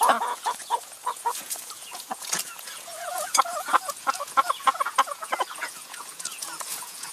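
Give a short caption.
Hens clucking in short repeated runs of calls while feeding, with many sharp taps as they peck at food in a plastic tray.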